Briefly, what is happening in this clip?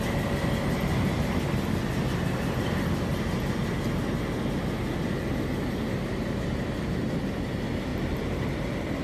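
A diesel locomotive hauling old passenger coaches passes slowly, its engine humming steadily over the noise of the wheels on the rails.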